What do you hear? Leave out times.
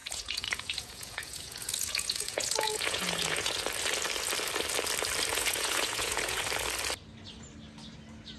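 Lyulya kebabs frying in hot oil in a cast-iron kazan: a steady crackling sizzle with many small pops.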